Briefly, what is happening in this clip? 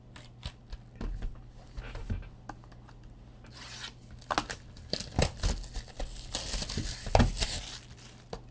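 Topps Stadium Club baseball card pack being torn open.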